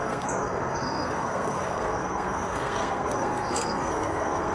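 Crickets chirping: a steady high trill, with two short chirps about a second and three and a half seconds in, over a low steady background hiss.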